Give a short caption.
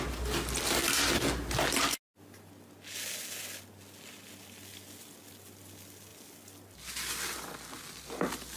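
Hands pressing and squishing slime, a dense, uneven run of crackling and popping.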